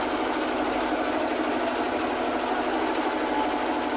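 Fishing boat's engine running steadily with a fast, even clatter.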